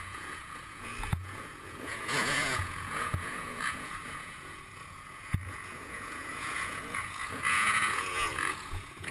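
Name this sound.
dirt bike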